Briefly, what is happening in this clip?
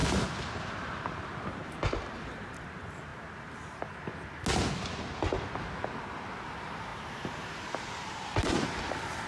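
Aerial firework shells bursting in the sky.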